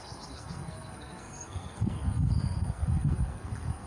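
An insect's rapid pulsed chirping fades out in the first second over a steady high whine, and a few short bird chirps come in. From about two seconds in comes irregular low rumbling noise on the microphone, the loudest sound, as the phone is moved.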